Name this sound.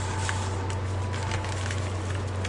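foil packet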